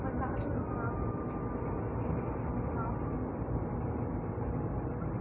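Steady running noise inside a moving MRT-3 train car: a dense rumble of wheels and motors with faint steady tones above it, and a few small clicks in the first second or two.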